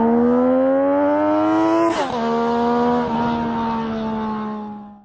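Triumph Daytona 675's three-cylinder engine accelerating, its pitch climbing steadily. About two seconds in the pitch drops sharply at a gear change, then holds steady and fades out near the end.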